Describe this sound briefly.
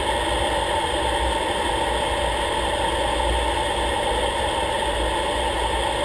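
Aircraft engine and propeller noise inside the cockpit: a steady drone with several held tones and no change in power.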